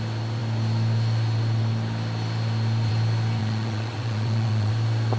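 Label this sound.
airplane engine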